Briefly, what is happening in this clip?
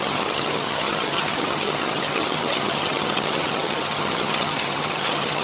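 Steady heavy rain hissing.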